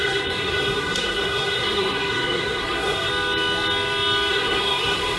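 A vehicle horn sounding continuously as a steady chord of several tones, with one sharp click about a second in.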